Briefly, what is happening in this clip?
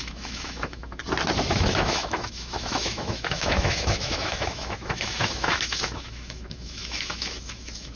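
Magazine pages being turned and handled: irregular rustling and crinkling of paper.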